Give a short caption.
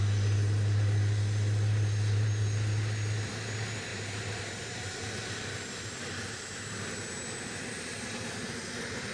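Sikorsky Seahawk helicopter's turboshaft engines spooling up on the ground: a steady turbine hiss and whine.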